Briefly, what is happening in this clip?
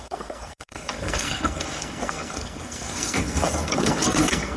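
Scattered clicks, taps and rustling of plastic dash trim and wiring being handled during a car stereo install.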